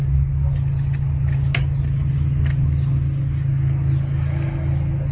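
Two cats eating wet food from a plastic tray, with faint small clicks of chewing over a steady low hum. There is one sharper click about one and a half seconds in.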